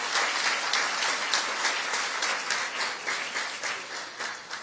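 Audience applauding, a round of hand claps that thins out and dies away near the end.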